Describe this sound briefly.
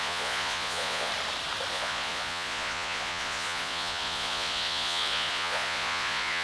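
Small lake waves lapping and splashing at the shore in a steady wash, with birds chirping several times in the background.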